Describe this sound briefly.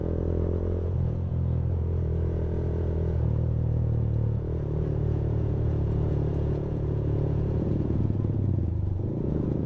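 Yamaha MT-15's 155 cc single-cylinder engine running in third gear at about 35 km/h, heard from the rider's seat.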